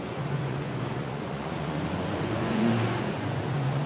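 Street traffic noise with a motor vehicle's engine running close by, its pitch rising briefly about three seconds in.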